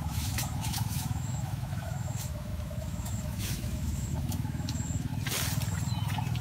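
Twigs and leaves rustling and snapping as forest branches are pulled and handled to pick fruit, with one louder crackle about two-thirds of the way through, over a steady low rumble. A faint high chirp repeats about once a second.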